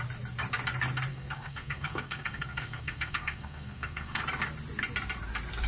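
Steady high drone of cicadas, with light quick clicking and a low whir from a wooden treadle spinning wheel being worked.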